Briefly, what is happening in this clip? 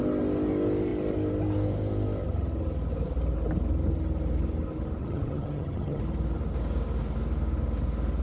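Small pilot speedboat's engine running steadily with a low drone, over water splashing and wind on the microphone.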